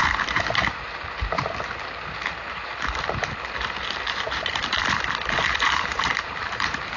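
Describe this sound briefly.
Cellophane wrapper of a trading-card pack being torn open and crinkled.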